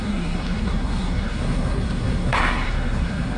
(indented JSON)
{
  "title": "Chiayi - Skateboarding youth",
  "date": "2013-07-26 17:51:00",
  "description": "in the Park, Skateboarding youth, Sony PCM D50 + Soundman OKM II",
  "latitude": "23.48",
  "longitude": "120.45",
  "altitude": "38",
  "timezone": "Asia/Taipei"
}